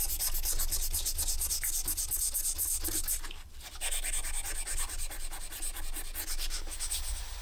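Sandpaper rubbed quickly back and forth over a small aluminium end cap, about five or six scratchy strokes a second. The strokes stop briefly about halfway through, then resume and die away near the end.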